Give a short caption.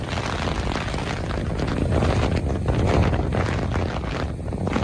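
KTM RC motorcycle engine rising slowly in pitch as the bike gets under way.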